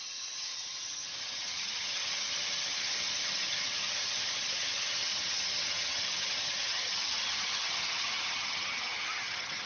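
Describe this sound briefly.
Angle grinder held in a bench vise running at speed with a steady motor whine.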